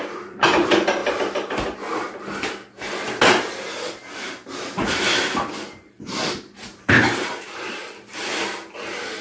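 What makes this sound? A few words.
breathing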